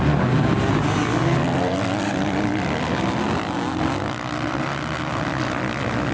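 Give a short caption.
A pack of motocross bikes racing, several engines revving at once, their pitches rising and falling and overlapping as the riders throttle and shift.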